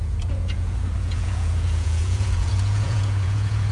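A vehicle driving slowly along a muddy dirt track, its engine droning low and steady as heard from inside the cab; the engine note steps up slightly about two-thirds of the way in.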